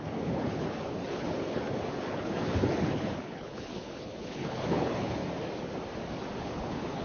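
Ocean surf: a rushing wash of breaking waves that fades in at the start and swells about two and a half seconds in, again about four and a half seconds in, and once more near the end.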